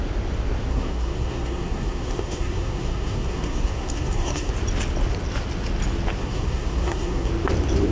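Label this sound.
footsteps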